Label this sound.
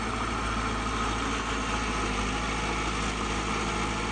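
bulldozer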